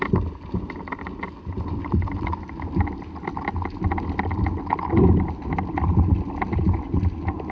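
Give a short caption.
Muffled underwater noise recorded in a camera housing on a speargun: a low rumble of moving water with many short knocks and clicks from the gun and gear being handled.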